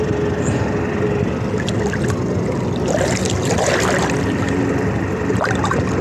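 Sea water lapping and splashing close to the microphone, with a louder run of splashing about two and a half to three and a half seconds in and a short sharp splash near the end.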